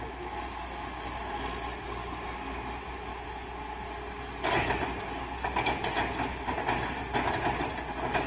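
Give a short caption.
Wheeled excavator's diesel engine running steadily.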